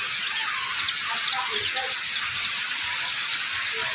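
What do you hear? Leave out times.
Steady rain hiss with scattered short peeps and calls from young chicks.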